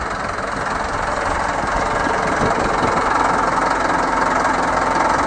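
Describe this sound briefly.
Everun ER15 compact wheel loader's Xinchai diesel engine running.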